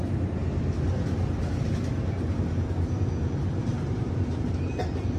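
Steady engine and road rumble of a moving city bus heard from inside the cabin, with one brief sharp click about four and a half seconds in.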